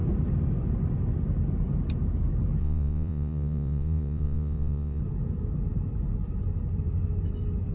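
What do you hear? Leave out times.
Airbus A320 cabin noise on landing: a steady low rumble of engines and rushing air.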